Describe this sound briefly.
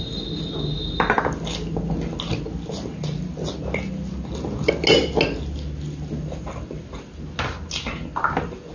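Eating by hand: fingers squelching through rice and curry on a plate, with scattered clicks and taps of fingers and food against the plate and glass bowls.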